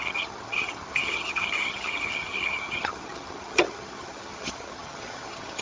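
Liquid fuel pouring in a thin stream into the filler neck of a hurricane lantern's tank, a steady trickle that stops about three seconds in. A single light click follows.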